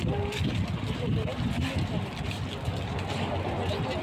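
Voices of people talking, over a steady low hum of vehicle engines and general outdoor noise.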